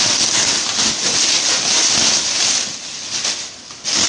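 Bubble wrap and plastic packaging crinkling and rustling as it is pulled off a hand-control lever. It eases off about three seconds in and picks up again near the end.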